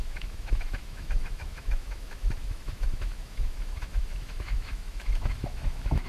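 Quick, faint, uneven ticking over a low rumble of handling, as ultralight fishing line and tackle are worked by hand close to the microphone.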